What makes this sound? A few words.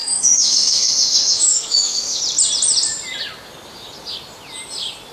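songbird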